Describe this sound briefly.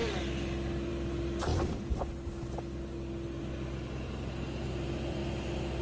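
Vermeer mini skid steer engine running steadily at raised revs.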